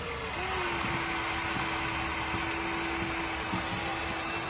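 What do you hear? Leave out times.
Electric motors of a Huina 1:14-scale RC excavator whining steadily as it works the arm and bucket in sand.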